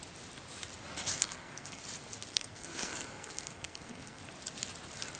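Kitten eating wet cat food: faint, irregular small clicks and smacks of chewing and lapping.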